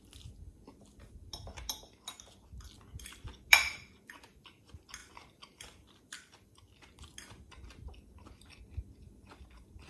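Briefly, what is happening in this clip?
Close-miked chewing and crunching of a crisp cucumber spear and soft stir-fried instant noodles (pancit canton), with many small wet mouth clicks.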